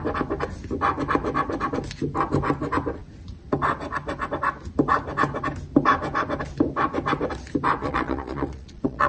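A round scratcher token rubbing rapidly across a scratch-off lottery ticket, scraping off the coating in short runs of strokes with brief pauses between them, the longest pause about three seconds in.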